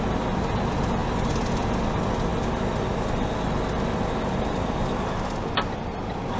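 Steady road and engine noise of a moving vehicle, with one short click about five seconds in.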